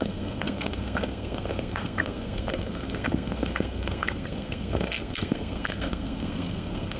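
Close-miked chewing of a McDonald's McChicken burger: soft mouth sounds with many short, irregular smacks and clicks.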